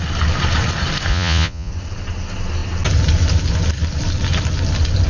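Fish heads sizzling in hot oil in a wok over a steady low hum; the sizzle thins about one and a half seconds in, picks up again, and drops out for a moment near the end.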